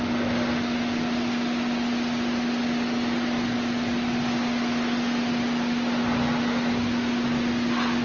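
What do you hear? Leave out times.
Steady hum at one pitch over a constant hiss, with no change in level.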